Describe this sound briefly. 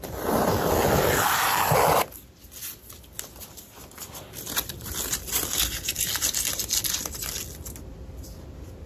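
Masking tape being peeled off denim fabric.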